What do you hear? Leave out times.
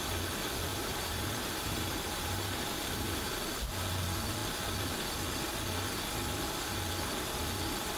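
SIEG X3 CNC mill spindle running at about 2700 rpm while an end mill cuts a round pocket into a metal block: a steady machining noise.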